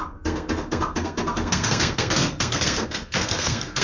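Rapid, irregular clatter of hard taps and knocks, several a second.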